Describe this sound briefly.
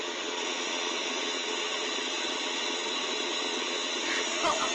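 Vacuum cleaner running steadily with a high motor whine as it cleans out a guinea pig cage.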